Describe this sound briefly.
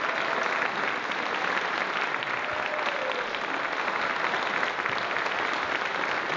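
A large audience applauding steadily and densely in a long ovation.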